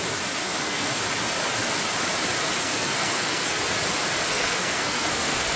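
Waterfall pouring into a large pool: a steady, even rush of falling water.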